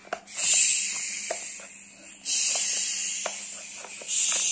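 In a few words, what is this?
toy shower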